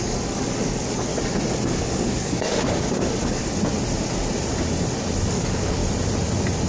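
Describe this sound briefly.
Neighborhood fireworks going off at a distance.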